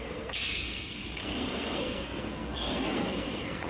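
Two sharp, hissing exhalations from a kicker breathing out hard as the kicks go out, one about half a second in and another near three seconds, with a brief knock just before the end.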